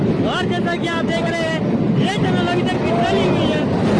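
Narrow-gauge toy train running through a long tunnel: a loud, steady rumble of the moving carriage. Passengers' voices shout over it with rising and falling pitch, from about half a second in and again after two seconds.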